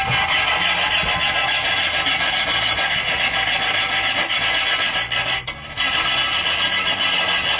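A tungsten-carbide-coated wire saw, worked by hand with no frame, rasping back and forth through a ceramic tile in quick, even strokes. It pauses briefly about five and a half seconds in.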